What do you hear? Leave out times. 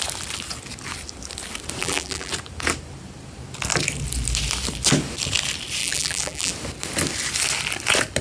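Hands squishing, folding and stretching glossy slime, making rapid irregular sticky clicks and crackles, with a couple of short pauses.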